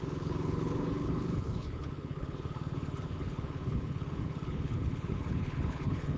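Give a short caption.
Motorcycle engine running steadily at an even speed.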